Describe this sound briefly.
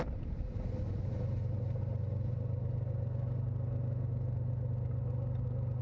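Tank engine running with a steady low rumble, broken by a few sharp cracks.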